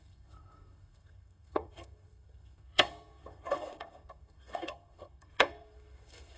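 A few sharp metallic clacks and clinks of a hand clamp and steel parts being set against a motorcycle's steel swing arm, some with a short ring after them. The loudest comes about three seconds in, another a little past five and a half seconds.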